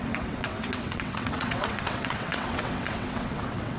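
Scattered applause from a few spectators: irregular single claps that begin suddenly and die away about three seconds in.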